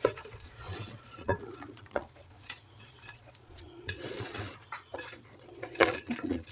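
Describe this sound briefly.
Reformed gym chalk crushed and crumbled by hand over a ceramic plate: irregular crunches and crumbling.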